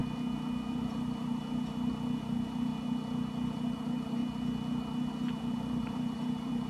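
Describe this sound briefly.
Shapeoko 3 CNC stepper motor driving a slow Z-axis probing move, a steady low electric hum of several fixed tones.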